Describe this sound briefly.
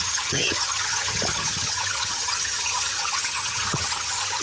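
Shallow rocky stream trickling steadily over stones.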